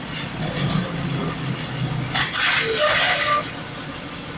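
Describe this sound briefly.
Garbage trucks' diesel engines running with a steady low rumble.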